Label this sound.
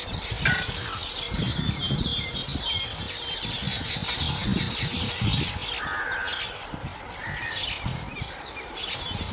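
weaver bird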